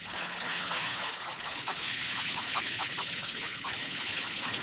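A steady mechanical drone like a motor running, with short, high chirps repeating over it for a couple of seconds in the middle.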